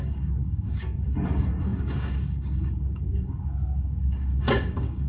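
A galvanized steel strip being pressed over by hand in a bench vise: faint scraping of the metal against the vise jaws, then one sharp click about three-quarters of the way through.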